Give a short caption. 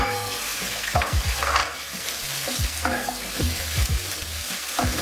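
Chicken pieces and freshly added sliced red onions sizzling in hot oil in a pan, stirred with a wooden spatula that knocks and scrapes against the pan over and over.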